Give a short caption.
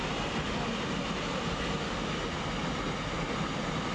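Container freight train rolling past close at speed: a loud, steady noise of wagon wheels running on the rails.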